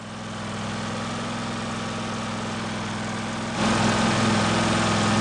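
Small engine of a wood-gas generator set running steadily, fading in at the start and getting louder about three and a half seconds in.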